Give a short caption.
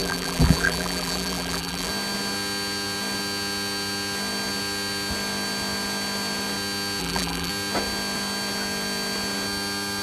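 A steady electrical hum made of many fixed tones.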